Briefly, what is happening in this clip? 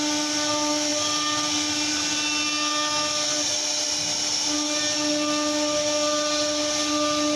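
CNC router spindle running at a steady high whine as its bit carves relief into a wooden board, over the hiss of the cutting.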